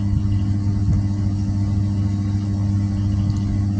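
A steady low hum with a buzz, unchanging throughout.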